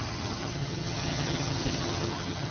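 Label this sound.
wind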